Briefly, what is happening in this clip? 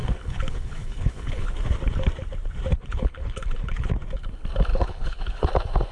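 Mountain bike riding fast over a rough dirt single track: a steady rumble of wind buffeting the camera microphone, with the bike rattling and knocking over bumps and roots.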